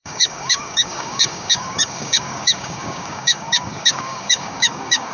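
Black-tailed prairie dog giving a string of short, sharp, high-pitched barks, about three a second with a brief pause a little past the middle: the repeated call a prairie dog gives as an alarm.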